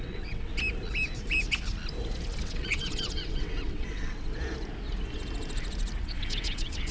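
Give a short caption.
Many birds calling in short, overlapping chirps and calls over a low steady rumble.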